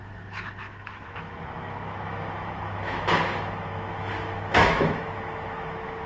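A built-in Bosch oven's door is opened and a metal baking tray is slid onto the oven rack, clattering twice; the second clatter, about four and a half seconds in, is the loudest. The door shuts with a short knock at the end, over a steady low hum.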